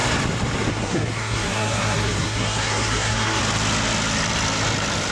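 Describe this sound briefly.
Farm tractor's diesel engine running steadily as it pulls a trailed harvesting machine through a standing cereal crop.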